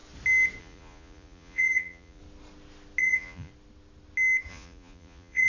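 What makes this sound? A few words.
patient monitor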